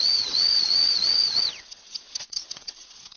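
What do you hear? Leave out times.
Drill press boring through a brass knife guard.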